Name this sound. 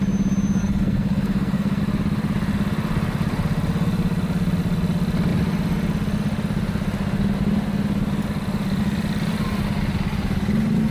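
motorcycle engine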